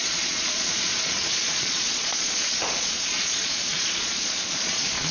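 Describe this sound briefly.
Steady hiss with a few faint scattered clicks, a grey cat crunching dry kibble from its bowl.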